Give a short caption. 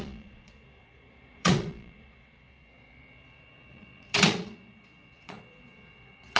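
Schneider Electric RCCB and miniature circuit breakers being tested, tripped and switched back on by hand.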